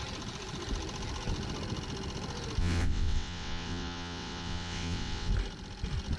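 Fishing boat's motor running steadily at trolling speed, an even mechanical hum. A sharp click about two and a half seconds in and a few heavy low knocks, the loudest near the start of the click and again near the end, come from handling gear on the boat.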